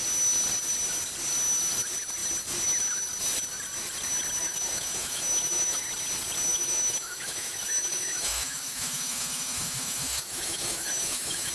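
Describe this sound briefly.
ShopBot CNC router spindle spinning up.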